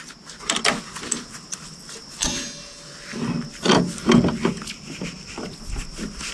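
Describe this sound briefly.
Metal clinking and clattering as steel wire rope clips and locking pliers are handled against a bulldozer's steel winch cable while a cable loop is clamped.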